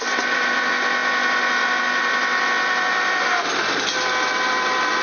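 Tractor PTO driving the hydraulic pump of a Balfor A18 C vertical log splitter: a steady mechanical whine made of several even tones, with a sharp click at the start. The sound shifts briefly a little under four seconds in, as the log splits.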